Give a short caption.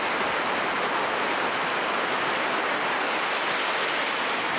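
Moderate Baltic Sea surf breaking and washing up a sandy beach: a steady, unbroken rush of waves, picked up by a camera's built-in microphone.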